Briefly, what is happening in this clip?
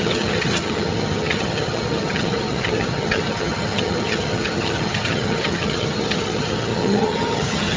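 Bissell PowerGroom bagless upright vacuum running steadily with a high whine, its hose wand sucking small candies off carpet, which click and rattle as they are pulled up the hose.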